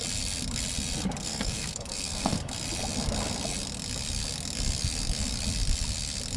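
Fishing reel being cranked as a fish is played on a bent rod, with a steady rush of wind and water over it.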